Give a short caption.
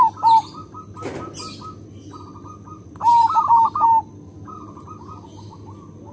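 Zebra dove cooing.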